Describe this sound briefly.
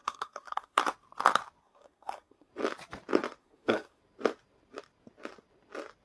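Close-up crunching and chewing of hard, brittle chunks of roasted clay: many sharp separate cracks that come in dense clusters between quieter chewing.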